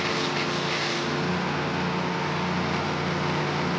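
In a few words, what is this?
wood chipper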